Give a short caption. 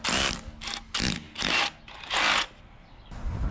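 Cordless drill boring holes for cable cleats into a pebbledash-rendered wall.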